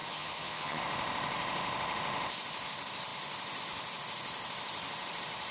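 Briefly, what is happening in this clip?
Compressed-air siphon-cup spray gun hissing steadily as it sprays finish onto wood.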